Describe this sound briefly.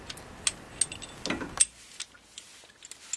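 Light metallic clicks and clinks of a brake caliper piston rewind tool being picked up and handled, with a few sharp taps scattered through.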